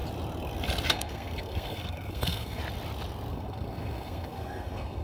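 Mountain bike riding over rock: a steady low rumble of tyres and wind, with sharp clacks from the bike about one and two and a half seconds in.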